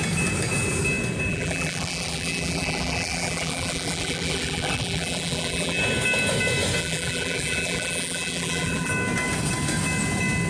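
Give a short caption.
BNSF freight train of covered hopper cars rolling past close by: a steady, loud noise of steel wheels running on the rails, with steady high ringing tones held over it.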